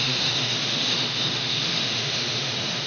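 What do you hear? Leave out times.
Angle grinder with a thin disc cutting into the metal valve collar on top of an old helium tank.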